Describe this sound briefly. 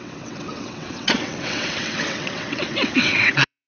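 Rushing, churning canal water.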